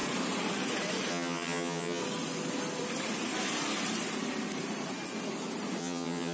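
Steady roadside street noise: passing motorbike and car traffic with faint background voices.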